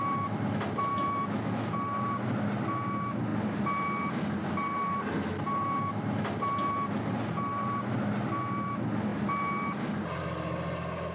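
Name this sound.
backup alarm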